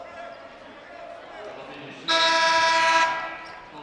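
Basketball arena horn sounding one steady, loud blast about a second long, a little past halfway through, over quiet gym ambience while play is stopped.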